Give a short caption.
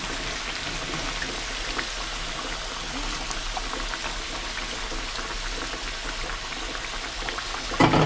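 Battered potatoes deep-frying in hot oil: a steady sizzle with scattered small crackles.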